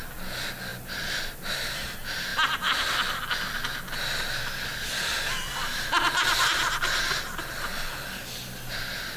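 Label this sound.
breathing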